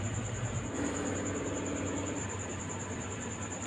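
Milk and rice simmering in a nonstick pan while being stirred with a wooden spatula: a soft, steady hiss with no distinct knocks.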